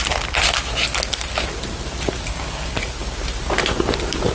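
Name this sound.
aluminium foil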